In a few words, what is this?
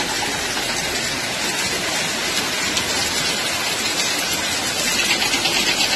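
dripping water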